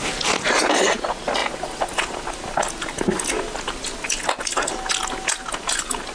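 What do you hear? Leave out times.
Close-miked eating sounds: a bare hand squishing rice into fish curry on a plate, and chewing of mouthfuls of rice and fish, with many small wet mouth clicks.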